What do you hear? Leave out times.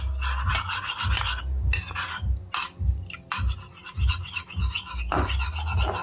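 Metal spoon stirring cornstarch and water in a ceramic bowl. It scrapes around the bottom and clinks against the side again and again.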